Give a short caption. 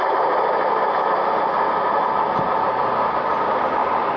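Three-car MT5700 diesel multiple unit running away along the track, its engine and wheel noise a steady rush that slowly fades.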